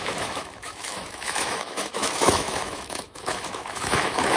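Packing wrap crinkling and rustling in irregular handfuls as a wrapped item is unwrapped by hand, loudest about two and a half seconds in.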